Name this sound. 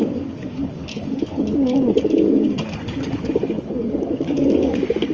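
pigeon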